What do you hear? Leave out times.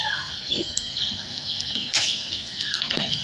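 Chickens clucking over a dense, continuous chorus of high bird chirping, with scattered sharp clicks.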